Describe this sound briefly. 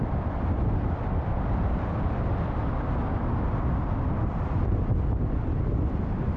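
Steady wind and road noise from riding a 3.2 kW CSC City Slicker electric motorbike at speed, with no engine sound.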